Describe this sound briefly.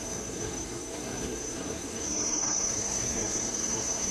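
Nakamura TMC20 II CNC lathe running.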